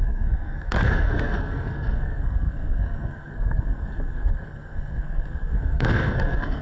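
Two aerial firework shells bursting: two sharp booms about five seconds apart, each trailing off in a rolling echo, with a few faint pops between. A steady low rumble runs underneath.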